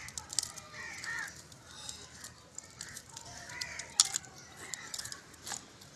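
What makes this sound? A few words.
twigs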